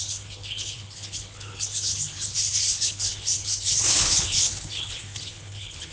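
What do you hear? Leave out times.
A flock of small aviary finches chirping and fluttering, many short high calls overlapping without pause.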